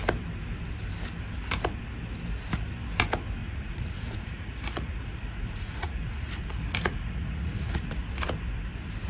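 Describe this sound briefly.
Magic.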